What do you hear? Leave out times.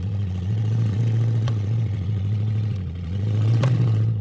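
Pickup truck engine revving in three surges under load as it pulls a kinetic recovery rope to tip a car onto its side.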